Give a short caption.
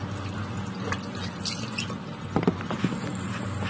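Water running from a tap into a sink, with splashing and dripping as a face is washed with cupped hands.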